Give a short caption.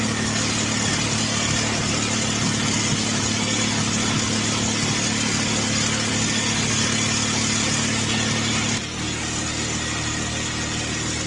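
Motorcycle engine running steadily at road speed, with wind rushing over the microphone.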